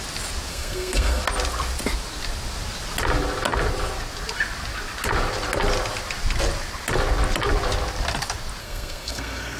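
Meat cleaver chopping lemongrass stalks and ginger on a thick round wooden chopping block: sharp knocks, mostly in pairs about half a second apart, coming every two seconds or so.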